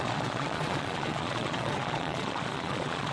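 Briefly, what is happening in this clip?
Heavy stream of water carrying live shiners gushing out of a large PVC pipe and splashing into a bait tank: a steady, even rush of pouring water over a faint low hum.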